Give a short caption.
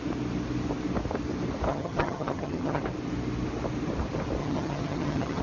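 Small passenger ferry's engine running steadily at cruising speed, a constant low hum.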